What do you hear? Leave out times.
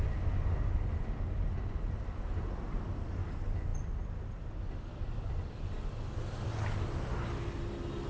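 Steady road and engine noise of a car driving through city traffic.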